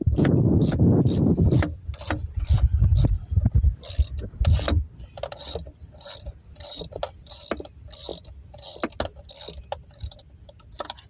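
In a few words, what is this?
ratchet wrench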